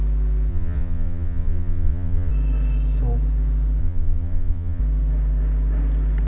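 Steady low electrical hum with a buzzy stack of overtones, from the recording's microphone chain, unchanged throughout. A faint short sound comes about three seconds in.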